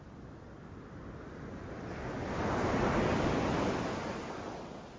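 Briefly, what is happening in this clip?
Sea waves breaking and washing up on a beach.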